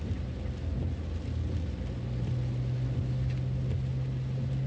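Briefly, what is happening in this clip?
Ambulance cabin noise while driving in rain: a steady low drone of the engine and tyres, with rain falling on the body and windows.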